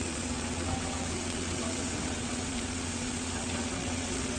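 Steady mechanical hum with one constant low tone, from locomotives standing in a depot shed.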